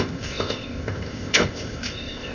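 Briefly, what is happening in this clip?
Hands kneading soft chapati dough in a steel bowl: scattered short squishing and knocking sounds. A bird chirps repeatedly in the background over a steady low hum.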